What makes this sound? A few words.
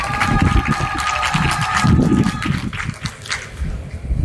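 applause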